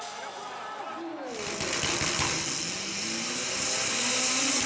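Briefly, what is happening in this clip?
Two turbocharged drag-racing cars, a Volkswagen Santana 4x4 and a Chevrolet Marajó, revving and accelerating hard, their engine pitch rising and falling.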